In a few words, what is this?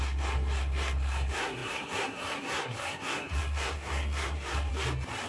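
handsaw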